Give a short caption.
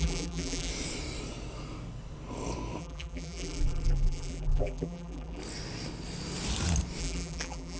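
Close-miked chewing of soft gingerbread (pryaniki), with a few low thumps.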